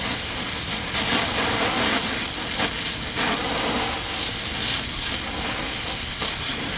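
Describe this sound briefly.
Oxy-acetylene welding torch flame hissing steadily on steel plate.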